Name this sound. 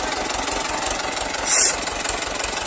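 tractor engine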